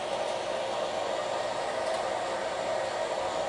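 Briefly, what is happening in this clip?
A steady, unchanging mechanical hum with a whooshing hiss, as from a running fan or blower motor.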